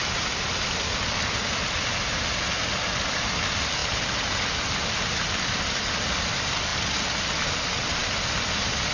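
Steady, even hiss of rushing water, with no distinct splashes standing out.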